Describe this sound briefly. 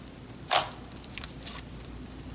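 Glossy, clicky Elmer's Unicorn Magic slime being kneaded and pressed by hand, giving sharp scattered clicks and pops.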